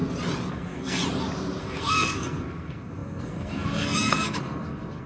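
FPV racing quadcopter's brushless motors (6S, 1950 KV) whining up and down in short throttle bursts, each pitch rising then falling, about four or five times.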